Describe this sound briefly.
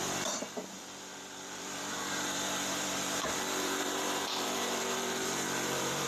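Homemade Lamborghini replica's motor running steadily as the car tries to climb back up the kerb.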